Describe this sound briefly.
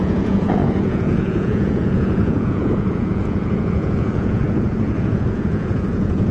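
Bajaj Pulsar NS200's single-cylinder engine idling steadily, without revving.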